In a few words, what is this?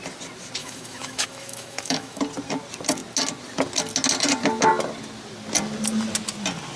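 pipe wrench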